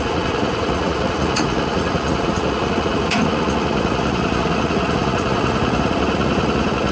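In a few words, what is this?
rail speeder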